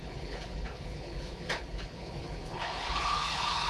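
A hand-held hair dryer switches on about three quarters of the way through and runs with a steady whine over a rush of air. A single sharp click comes shortly before it.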